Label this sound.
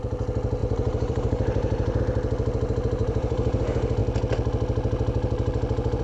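motorcycle engine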